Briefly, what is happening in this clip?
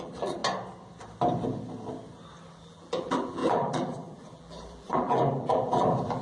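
Metal parts clinking and rattling in irregular bursts as they are handled inside a Whirlpool gas dryer's burner compartment.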